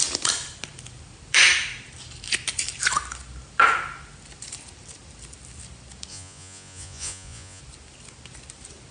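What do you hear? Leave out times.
Intermittent handling sounds of plastic slime cups and sticky slime.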